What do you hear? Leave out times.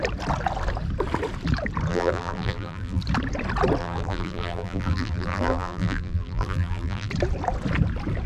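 Double-bladed kayak paddles dipping into calm creek water.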